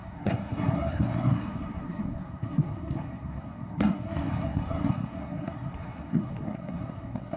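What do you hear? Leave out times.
Aerial fireworks display.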